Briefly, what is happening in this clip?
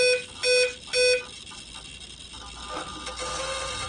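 Kontronik Kolibri 140 LV ESC beeping through the Pyro 650 motor during its teach-in to the transmitter's pitch stick.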